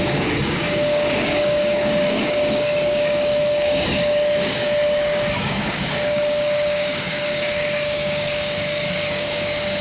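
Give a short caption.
A PVC granulating machine line running: a steady mechanical whir and airy hiss with a constant whine over it.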